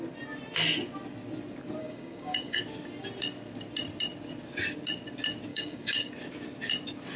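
Metal icing spatula clinking against the glass pie plate under a cake as icing is spread on the sides. One louder knock about half a second in, then a run of light ringing clinks, about two a second.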